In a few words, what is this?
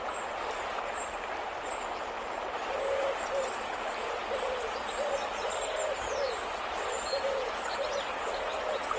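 bird call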